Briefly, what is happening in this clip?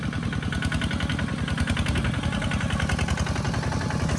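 Single-cylinder diesel engines of two-wheel walking tractors chugging steadily under load as they pull trailers of rice sacks through mud and over dirt tracks.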